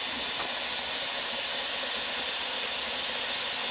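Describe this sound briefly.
Bathroom sink tap running, a steady stream of water splashing into the basin as it fills.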